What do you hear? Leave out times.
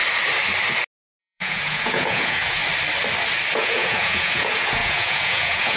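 Gular (cluster fig) and potato pieces sizzling loudly in hot oil in a non-stick pan, with clicks and scrapes of a spatula stirring against the pan; the sound breaks off into silence a few times.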